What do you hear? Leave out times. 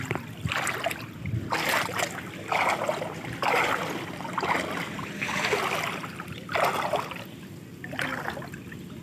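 Feet wading through shallow floodwater.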